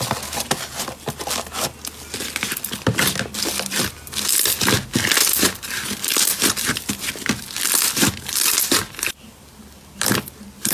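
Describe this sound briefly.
Slime squished and pressed by hand in a plastic tub, giving crinkly, crackling squelches with many sharp little pops.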